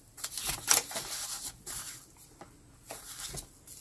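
Pages of a handmade journal of dyed paper rustling and crackling as they are turned by hand, in a few short rustles with the loudest about a second in.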